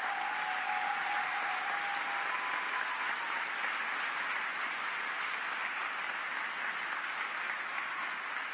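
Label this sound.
applause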